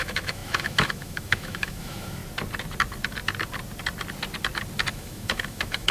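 Typing on a computer keyboard: quick, irregular keystrokes in short runs with brief pauses, as a user name and password are entered into a login form.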